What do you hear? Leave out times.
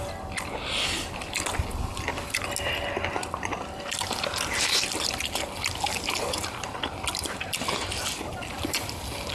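Close-up eating sounds: several people chewing and biting chewy baby octopus and chicken, with frequent short sharp clicks and mouth noises.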